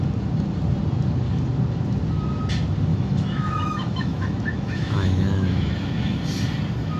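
Steady low engine and road rumble heard from inside a moving vehicle in traffic. A short high-pitched tone sounds four times at irregular intervals.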